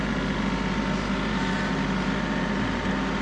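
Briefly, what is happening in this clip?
John Deere 3038E compact tractor's three-cylinder diesel engine running steadily.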